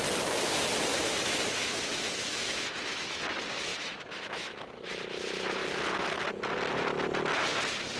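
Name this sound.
motorcycle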